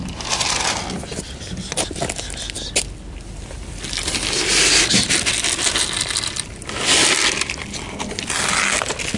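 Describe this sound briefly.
Cats chewing dry kibble: crunching in short, irregular bursts.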